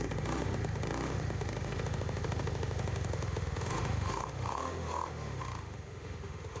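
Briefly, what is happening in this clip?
1970 Honda CT70H Trail 70's small single-cylinder four-stroke engine, bored out to 109cc with an aftermarket exhaust and Mikuni carburetor, running from a cold start on choke. Several quick throttle blips come early on.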